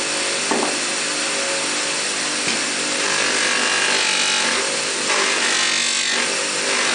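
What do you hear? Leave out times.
A rag rubbing polish onto a wooden hammer handle, quiet, with a couple of knocks against the vise.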